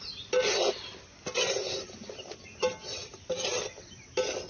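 Metal spatula scraping and stirring sugar-coated fried dough sticks around a black kadai, in about six short strokes. The sugar syrup has dried into a white crystalline coating, the finishing stage of khurma.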